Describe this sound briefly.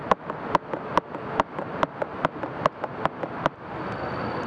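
A drink being stirred in a stainless steel camping cup.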